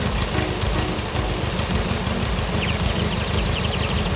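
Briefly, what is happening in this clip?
Tractor diesel engine running steadily with a fast, even chugging beat.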